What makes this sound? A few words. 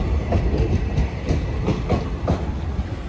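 train wheels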